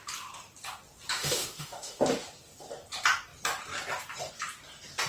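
Staffordshire bull terrier chewing chunks of raw cucumber: irregular wet crunches, about two a second.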